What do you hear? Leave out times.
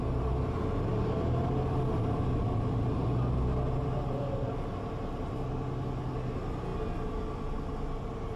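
Mercedes-Benz Citaro C2 G articulated bus on the move, its engine and automatic gearbox running under a steady road rumble.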